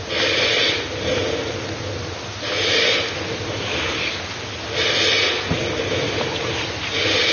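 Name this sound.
breathing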